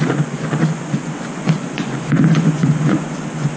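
Light clicks and taps of a carbon-fibre FPV drone frame, its 3D-printed canopy and a small screwdriver being handled, with one louder knock about two and a half seconds in.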